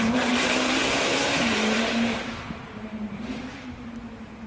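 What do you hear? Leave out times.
A run of short clips of supercar and sports car engines revving and accelerating, their pitch climbing and falling with each throttle blip and cutting abruptly from one car to the next.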